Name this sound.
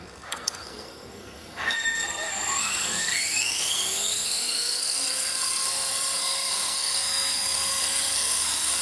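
RC helicopter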